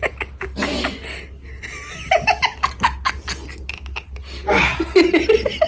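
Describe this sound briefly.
A person laughing: a couple of short bursts.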